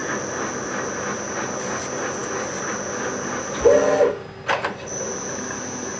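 CNC mill spindle running a spiral-flute tap into a metal block during rigid tapping, a steady machine noise with faint, evenly spaced ticks. About three and a half seconds in there is a brief loud tone, then a sharp click, as the tap is withdrawn from the hole.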